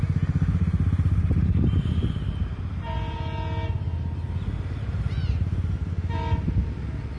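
ALCO diesel locomotive horn from an approaching train not yet in view: one blast just under a second long about three seconds in, then a short toot about six seconds in. A steady low throbbing rumble runs underneath.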